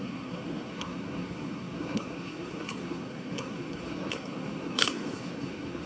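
A person chewing a mouthful of soft filled pancake, with faint mouth clicks about once a second and one sharper click about four and a half seconds in.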